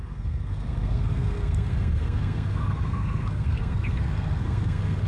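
Steady low rumble, with a bird's short trilled call of quick repeated notes about three seconds in.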